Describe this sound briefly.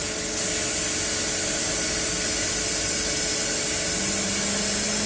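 Seaplane's propeller engine heard from inside the cabin while taxiing on the water: a loud, steady whine and drone.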